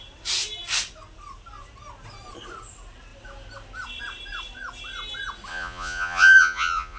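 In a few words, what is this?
puppy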